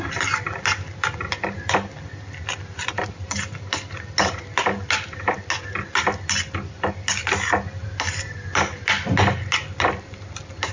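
Metal spoon clinking and scraping against a stainless steel pot while stirring instant noodles, in irregular taps several times a second.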